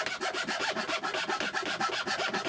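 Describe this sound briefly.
Hand file rasping the sawn edges of a thin plywood cover in quick, even back-and-forth strokes, smoothing the rough-cut shape.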